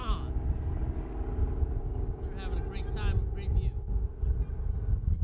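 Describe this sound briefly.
Light tour helicopter lifting off and flying away overhead, its rotor and engine giving a steady drone.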